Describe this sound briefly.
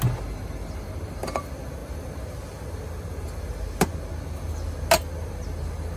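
Steady low rumble of road traffic.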